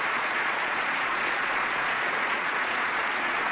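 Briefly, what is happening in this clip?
Large audience applauding steadily after an applause line in a speech.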